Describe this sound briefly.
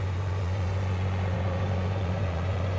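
Heavy diesel engine of earthmoving machinery running steadily with a deep drone.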